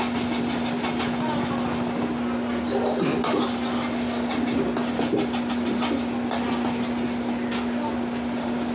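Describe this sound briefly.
A hand scraper rasping against aquarium glass in quick repeated strokes, scraping off hard-water scale.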